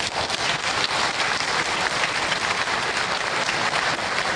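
Audience applauding: the dense, even clapping of many hands.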